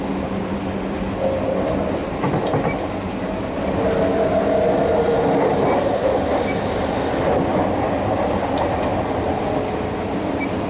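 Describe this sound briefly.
Y500 series electric train running at speed, heard from the gangway between two cars.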